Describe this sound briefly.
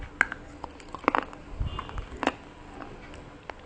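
Thick slate pencils being bitten and chewed: irregular sharp crunches and crackles.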